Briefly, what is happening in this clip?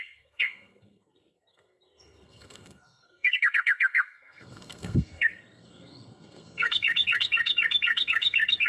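Yellow-vented bulbul calling: scattered short, sharp chirps broken by rapid bubbling chatters.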